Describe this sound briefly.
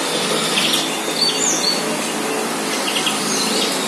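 Small birds giving short, scattered high chirps over a steady background hum, heard through a TV's speakers.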